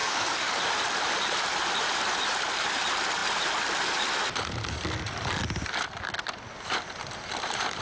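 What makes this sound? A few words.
stream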